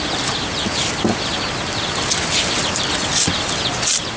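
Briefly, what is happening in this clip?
Wood fire crackling on an open hearth as burning sticks are shifted by hand, giving scattered sharp pops and knocks.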